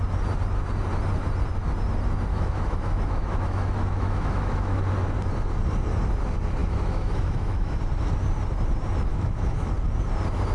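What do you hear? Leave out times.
Honda CB 150F single-cylinder motorcycle engine running under way in traffic, with road and wind noise.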